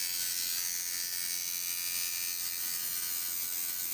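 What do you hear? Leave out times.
Tattoo machine buzzing steadily as the needle works ink into skin.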